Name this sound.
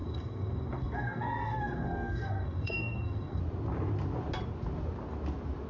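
rooster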